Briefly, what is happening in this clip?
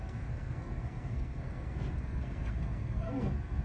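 GMC Sierra pickup driving on a snowy, partly iced road, heard from inside the cab: a steady low rumble of engine and tires.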